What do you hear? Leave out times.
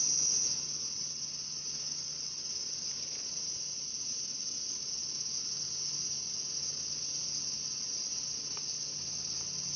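Steady, high-pitched chorus of cicadas.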